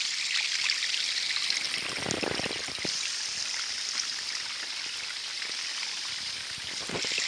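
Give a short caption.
Rainwater runoff rushing in a shallow stream over pavement during a downpour.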